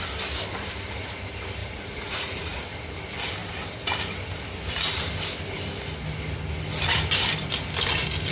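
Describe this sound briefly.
Scattered light clicks and clinks of a carbon fishing rod being handled, turned and run through the hand.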